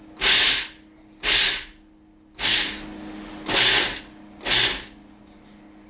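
Food processor pulsed five times in short bursts about a second apart, its blade chopping whole peanuts into crumbs.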